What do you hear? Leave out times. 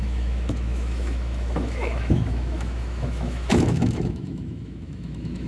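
Truck engine idling with a steady low hum.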